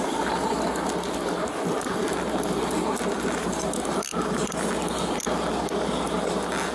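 Clothing and arms rubbing on a body-worn camera, a steady close rustle, with several sharp clicks and taps in the second half.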